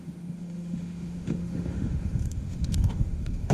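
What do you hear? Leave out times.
A steady low hum over a noise bed.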